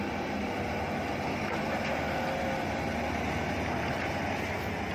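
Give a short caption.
Wheeled excavator's engine and hydraulics running steadily while digging and loading soil, with scattered sharp knocks from the bucket and boom.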